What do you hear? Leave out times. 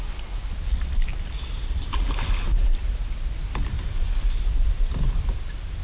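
Wind rumbling on the microphone, with scattered knocks and short splashy rustles as a push pole is worked against the skiff and into the water.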